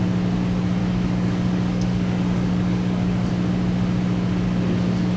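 Steady low electrical or mechanical hum with a constant hiss: room background noise, unchanging throughout.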